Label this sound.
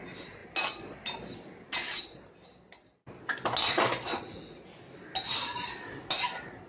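spatula in pan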